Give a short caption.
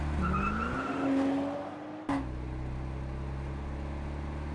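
BMW M440i xDrive Coupé's inline six-cylinder petrol engine accelerating.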